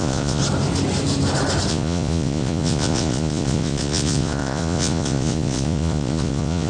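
A paintbrush loaded with acrylic paint is brushed across paper in repeated faint, scratchy strokes.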